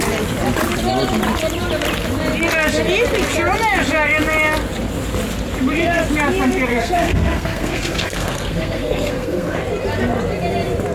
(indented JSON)
{
  "title": "Kotlas, Oblast d'Arkhangelsk, Russie - Pirojki",
  "date": "2013-05-20 15:19:00",
  "description": "ORTF stéréo system with pirojki jarenoe.",
  "latitude": "61.25",
  "longitude": "46.62",
  "altitude": "79",
  "timezone": "Europe/Moscow"
}